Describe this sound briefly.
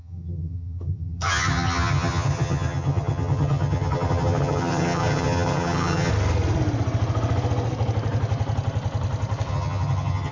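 Yamaha FZ16's single-cylinder four-stroke engine starting: a brief crank.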